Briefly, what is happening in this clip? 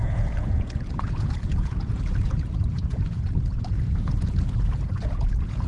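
Wind buffeting the microphone in a loud, steady low rumble, with small waves lapping against shoreline rocks.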